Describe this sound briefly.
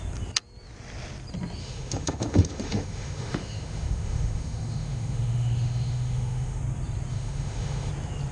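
Hull and water sounds from a Pelican Bass Raider 10e fishing kayak while a bass is played on a bent rod.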